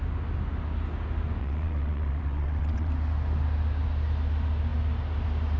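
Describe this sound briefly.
A steady low engine drone under a haze of wind and water noise, slowly growing louder.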